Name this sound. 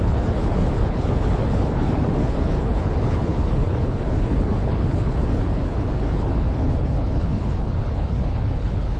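road noise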